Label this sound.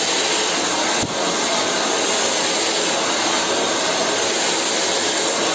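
hair dryer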